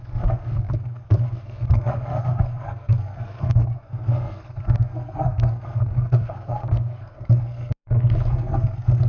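Mountain bike ridden fast over a rough dirt trail, heard from a handlebar-mounted camera: a steady low rumble with wind on the microphone, and frequent sharp knocks and rattles as the bike jolts over bumps. The sound cuts out for an instant about seven and a half seconds in.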